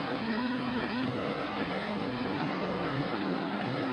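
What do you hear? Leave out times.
MBTA Green Line light-rail train moving past close by.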